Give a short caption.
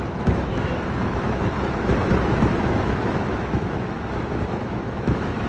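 Daytime firework barrage (vedikkettu): explosions following so closely that they merge into one continuous rumble like thunder.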